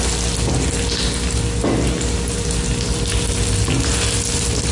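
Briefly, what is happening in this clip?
Breaded chicken nuggets sizzling and crackling steadily in hot oil in a frying pan. A metal spatula scrapes and taps against the pan as the pieces are turned over.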